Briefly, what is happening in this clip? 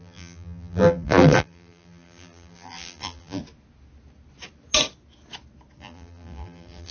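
Screwdriver and hands working at a cloth-covered wooden board: scattered clicks, light scrapes and knocks.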